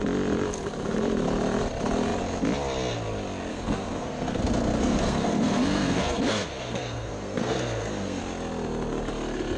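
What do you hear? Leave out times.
Yamaha dirt bike engine being ridden on a rough trail, its pitch repeatedly rising and falling with the throttle.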